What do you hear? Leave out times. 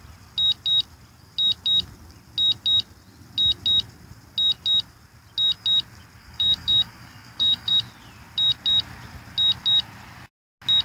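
DJI Phantom 4 return-to-home alarm from the remote controller.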